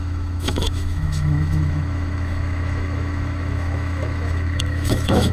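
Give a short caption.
Desktop PC running with its case open: a steady fan whir and low hum.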